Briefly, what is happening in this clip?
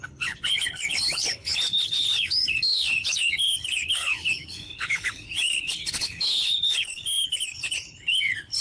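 Oriental magpie-robin singing continuously and loudly.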